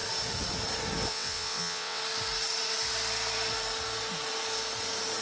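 Corded electric leaf blower running steadily, blowing snow off a driveway: a constant motor whine over a rush of air.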